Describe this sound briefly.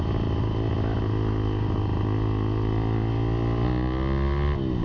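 Motorcycle engine running under way in traffic.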